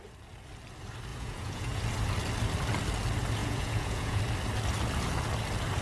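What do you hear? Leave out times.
Tap water running in a steady stream and splashing onto potatoes in a woven basket as a hand scrubs them clean.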